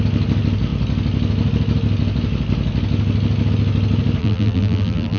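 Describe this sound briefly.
2021 Moto Guzzi V7's air-cooled transverse V-twin idling through an Agostini short exhaust with its dB killers fitted.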